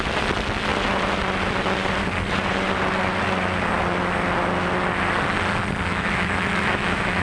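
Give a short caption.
Electric motors and propellers of a camera-carrying radio-controlled aircraft, a steady hum made of several tones that shift in pitch now and then as the throttle changes, with wind rushing across the microphone.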